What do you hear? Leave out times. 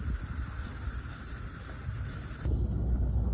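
Dusk chorus of crickets and other insects in a marsh: a steady high-pitched chirring, with a low rumble underneath.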